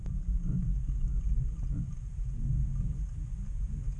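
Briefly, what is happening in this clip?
Muffled low rumble of water moving around a submerged camera housing.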